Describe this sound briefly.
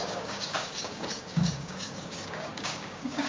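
Machete chopping coconuts: irregular sharp knocks and clatter.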